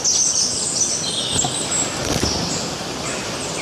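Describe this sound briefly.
Birds chirping in short high calls over a steady outdoor hiss.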